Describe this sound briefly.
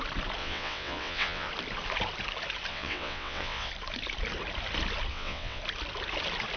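Water lapping and trickling against the hull of a plastic kayak moving along under paddle, with small splashes and drips and a low wind rumble on the microphone.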